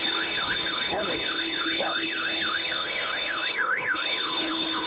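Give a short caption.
Car horns of a wedding convoy honking continuously as the cars pass, several horns at different pitches held long and overlapping.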